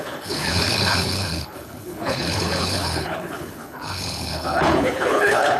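A man snoring loudly and rhythmically, three long snores about a second and a half apart, followed by a sudden loud sound near the end.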